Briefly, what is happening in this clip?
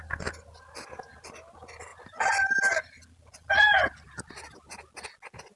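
A chicken calling in several short, arching squawks, over faint pencil scratching on paper.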